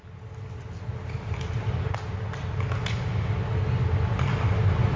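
Low steady rumble of an indoor ice arena, fading in and growing louder, with a few faint clicks and knocks.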